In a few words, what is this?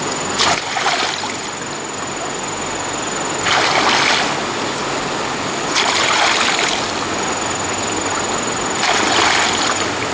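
water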